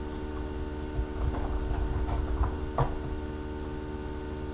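Computer keyboard typing: a run of faint key clicks, then a louder keystroke about two and a half seconds in.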